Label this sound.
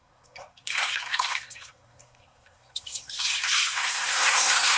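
water tap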